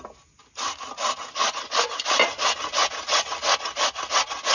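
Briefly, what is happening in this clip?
Carrot grated on a metal box grater resting on a wooden board.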